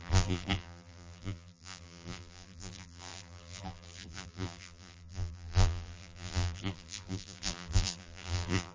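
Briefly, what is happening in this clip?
Micro pig grunting and snuffling as it moves about its wire pen, with irregular sharp clicks and knocks.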